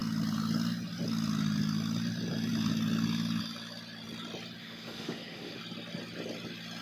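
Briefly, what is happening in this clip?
John Deere 5050D tractor's three-cylinder diesel engine running steadily under load while it drives a rotavator through waterlogged soil.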